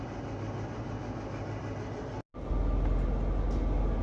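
Kirovets articulated tractor's diesel engine running steadily after starting at once. About two and a half seconds in there is a short dropout at an edit, then a deeper, louder diesel rumble.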